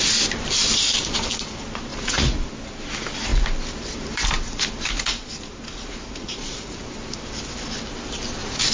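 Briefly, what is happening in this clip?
A Blue Force Gear Vickers sling being adjusted by hand: nylon webbing rasps and rustles as it slides through the plastic adjuster buckle. Scattered clicks and knocks run through it.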